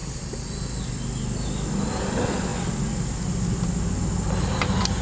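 A steady low vehicle-engine rumble that grows slightly louder, with a few light metallic clicks about five seconds in as the timing gears are rocked by hand to check their mesh.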